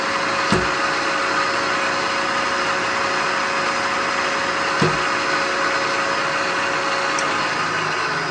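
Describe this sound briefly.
Milling machine spindle running as it drills a 7/64 inch hole in a steel tool blank, with two small clicks.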